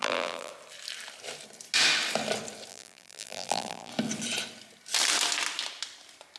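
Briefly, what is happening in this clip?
Grated carrot and chopped scallions being mixed by hand in a clear bowl.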